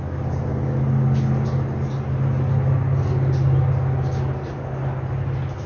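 Steady low mechanical hum of a motor or fan, with a few faint light ticks over it.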